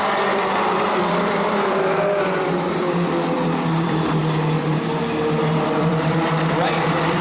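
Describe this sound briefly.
A field of four-cylinder pro-stock stock cars racing around a short oval track. Several engines sound at once, their pitch rising and falling over and over as cars accelerate, lift for the turns and pass by.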